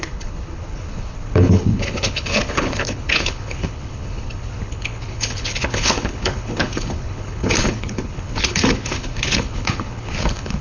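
Unboxing handling noise: a cardboard box and its insert knocked and slid, and a folded paper instruction leaflet rustling as it is opened out. Two sharp knocks, about one and a half seconds in and about seven and a half seconds in, are the loudest sounds.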